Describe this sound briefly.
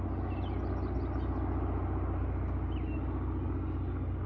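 Piston engine and propeller of a small single-engine banner-towing plane droning overhead.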